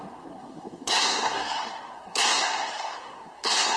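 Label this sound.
gunshot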